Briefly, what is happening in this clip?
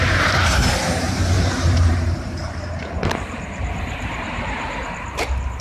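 Street traffic noise, rising and falling as vehicles pass.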